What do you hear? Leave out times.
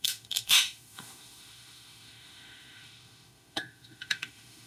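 An aluminium Coca-Cola can being cracked open: a few sharp clicks.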